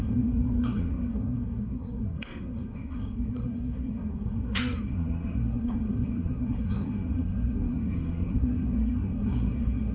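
Steady electrical hum and low rumble of saltwater aquarium equipment such as a pump, with a few sharp clicks, the strongest about two and four and a half seconds in and two close together near the end.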